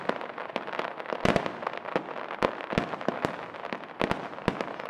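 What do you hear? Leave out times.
Aerial fireworks going off in a dense, irregular barrage.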